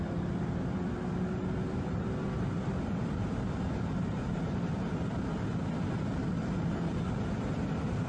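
Sports car engine at full throttle at very high speed, heard from inside the cabin: a loud, steady engine drone mixed with wind and road noise, with an upshift into sixth gear partway through.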